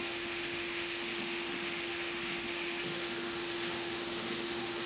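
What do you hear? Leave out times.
Steady trickle of running water, likely from a backyard swimming pool, with a constant low hum underneath.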